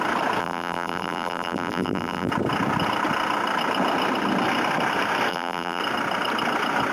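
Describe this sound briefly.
Land Rover Defender running at low speed while pushing snow with a front-mounted steel snowplough: a steady, noisy mix of engine and plough on snow.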